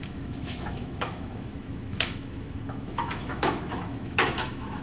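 Scattered clicks and light knocks of a black clamp being handled and fitted onto a resuscitator's upright frame, about seven irregular clicks, the sharpest about two seconds in and near the end, over a steady low hum.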